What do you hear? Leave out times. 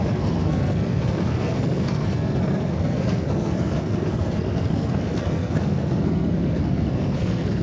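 Cruiser motorcycle engine running steadily while riding, with road noise.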